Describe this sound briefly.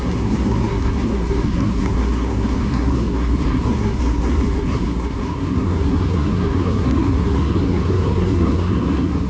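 Dirt late model race car's V8 engine running steadily on a check start after sitting; it sounds good.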